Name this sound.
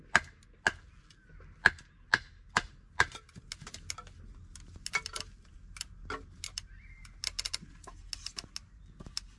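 chopping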